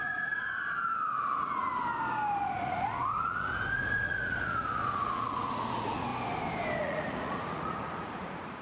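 Fire engine siren on a 2018 E-One pumper responding: a wail that winds up quickly and then coasts down slowly, twice, like a mechanical siren, with fainter siren sweeps and a diesel engine rumble underneath. It fades near the end as the truck pulls away.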